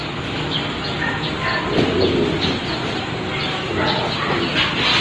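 Small birds chirping, with a dove or pigeon cooing about two seconds in.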